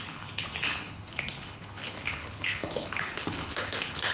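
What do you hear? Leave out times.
Young kittens crunching dry kibble from a tray: faint, irregular crunches and clicks.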